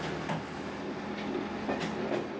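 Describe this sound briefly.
Passenger train carriage running on the rails, heard from inside the coach: a steady rumble with frequent clicks and clacks of the wheels over rail joints.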